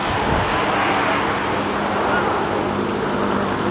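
Steady, even rushing outdoor noise with a low steady hum under it, and faint voices.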